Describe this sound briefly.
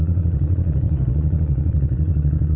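Yamaha MT-07's parallel-twin engine running steadily at an even engine speed while the bike rolls slowly through traffic, a deep pulsing exhaust note with no revving.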